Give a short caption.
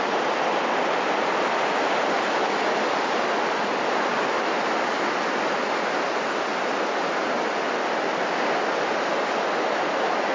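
Atlantic surf breaking along a beach: a steady, continuous rushing wash of waves with no separate crashes standing out.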